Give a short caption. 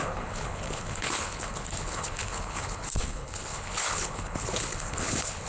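A tape-wrapped cardboard parcel being cut with scissors and torn open by hand: rustling and tearing of cardboard and packing tape, broken by several sharp cracks.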